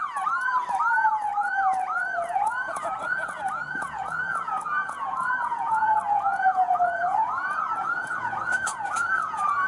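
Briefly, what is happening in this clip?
Two emergency vehicle sirens sounding together, loud.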